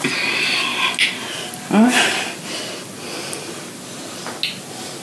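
A sharp click about a second in, a short rising vocal sound like a grunt a second later, and a fainter click near the end, over quiet room noise.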